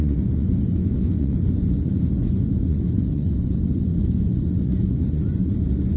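Steady low rumble heard inside the cabin of a Boeing 737-800 as it rolls onto the runway, from its CFM56-7B engines and the airframe moving over the pavement.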